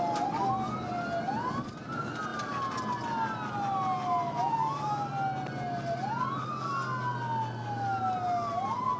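Police siren wailing: each cycle rises quickly and then falls slowly in pitch, repeating about every two and a half seconds, over a steady low engine hum.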